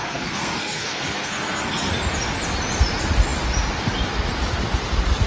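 Outdoor ambience of wind in palm trees: a steady hiss of moving leaves with a few faint, short bird chirps, and low rumbles of wind on the microphone that grow stronger near the end.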